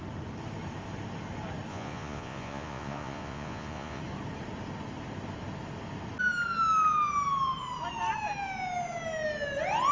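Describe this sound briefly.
Steady low background rumble.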